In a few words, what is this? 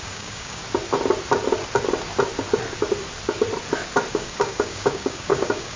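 rolling pin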